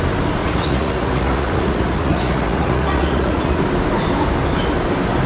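Steady low rumble and hum of a moving escalator, heard while riding down on it.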